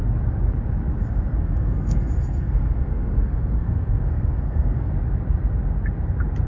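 Road and tyre noise inside the cabin of a moving Kia EV6 electric car: a steady low rumble with no engine sound, and a few faint clicks.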